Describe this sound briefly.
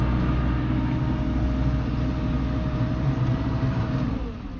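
Boat engine running under throttle as the boat is driven up onto its trailer.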